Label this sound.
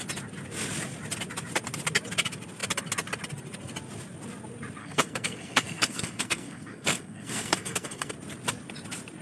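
rustling leaves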